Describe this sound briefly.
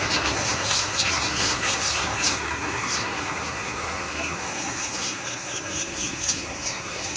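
Belarus tractor's diesel engine running steadily as it pulls a loaded sugarcane trolley past, getting gradually quieter.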